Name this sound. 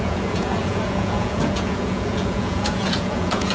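griddle utensils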